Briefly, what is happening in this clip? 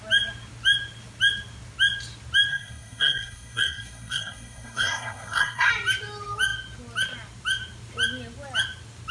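A bird calling over and over from a tree.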